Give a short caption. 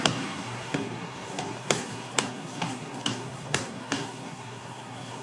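Irregular clicks and knocks of cooking utensils over a steady low hum.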